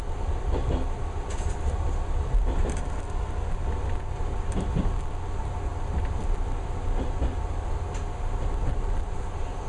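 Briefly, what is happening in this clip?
Running noise of a JR 383 series electric train, heard from inside the car as it rolls into a station.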